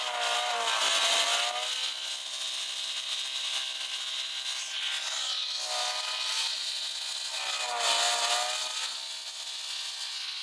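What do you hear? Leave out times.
Petrol car engine revved hard again and again.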